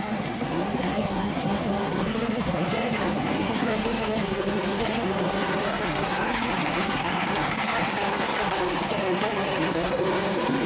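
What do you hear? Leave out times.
Steam train double-headed by a DB class 41 and a class 01.10 locomotive passing at speed.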